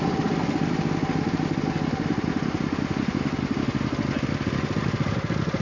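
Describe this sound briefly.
Aluminium track-maintenance cart running along the rails, its small motor droning steadily.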